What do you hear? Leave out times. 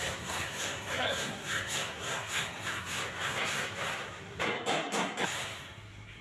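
Sandpaper rubbed by hand over body filler on a car's front wing.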